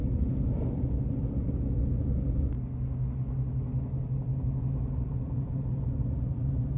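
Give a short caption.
Steady car road noise heard from inside the cabin while driving: tyres and engine giving a constant low rumble.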